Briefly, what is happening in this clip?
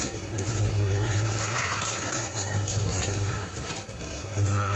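Hands rubbing a thick spice-and-yogurt masala into a whole raw chicken, giving faint wet squishing and small scattered clicks over a low hum.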